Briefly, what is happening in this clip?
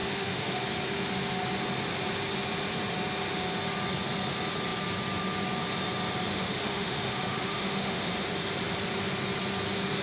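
Woodworking ATC CNC router running with its dust extraction: a steady, even machine noise with a held hum-like tone, unchanging throughout.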